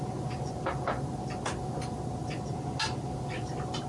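A few light clinks and taps of glass on glass while brine is poured from a glass measuring cup into a glass jar of green beans, over a steady background hum.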